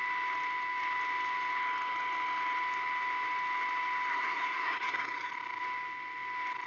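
Transistor radio's speaker giving a steady high-pitched whistle over loud hiss. It is the fault he is chasing after replacing the IF transformer capacitors, which the repairer takes for the radio being far too sensitive, with the AVC not cutting back the IF gain.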